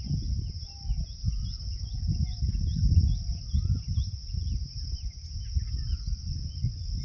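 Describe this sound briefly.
A steady, high-pitched insect drone.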